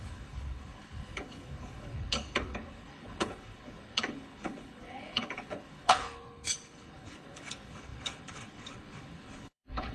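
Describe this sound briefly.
Ratcheting ring spanner clicking irregularly as the rear shock absorber's lower mounting bolt is undone by hand, with metal-on-metal clinks from the tool.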